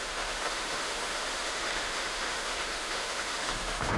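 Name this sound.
rain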